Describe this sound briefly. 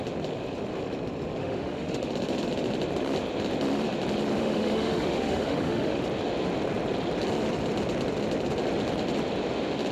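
Dirt bike engine running as it is ridden along a rough forest trail, with a few sharp knocks from the bike over the ground.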